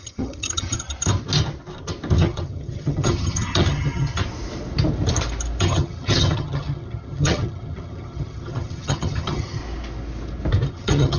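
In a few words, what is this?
sink drain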